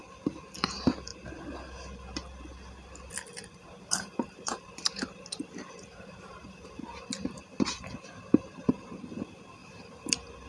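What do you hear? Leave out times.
Close-up eating sounds of ayam geprek (smashed fried chicken) with rice, eaten by hand: chewing with irregular small clicks and crackles.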